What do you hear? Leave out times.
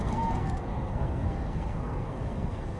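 Wind buffeting the microphone of a camera on a moving bicycle: a steady, loud low rumble, with city traffic underneath and a few faint clicks.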